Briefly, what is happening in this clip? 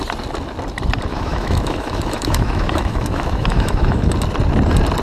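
Mountain bike ridden fast over a dirt forest trail: the tyres rumble over the ground and the bike rattles and knocks over bumps and roots, with wind buffeting the microphone.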